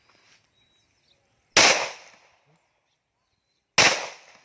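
Two pistol shots about two seconds apart, each followed by a short echo that fades within half a second.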